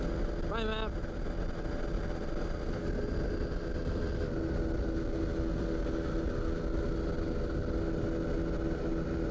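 Flexwing microlight's engine running in steady cruise, a continuous even drone with wind rushing past the open cockpit. About half a second in, the pilot makes a brief voiced sound.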